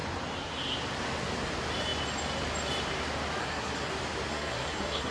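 Steady city street ambience: a continuous traffic rumble with faint voices among it.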